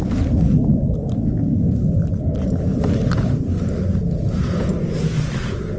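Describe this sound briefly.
Steady low rumble of an aircraft flying overhead, with scattered light clicks and knocks as a perch is handled in a landing net.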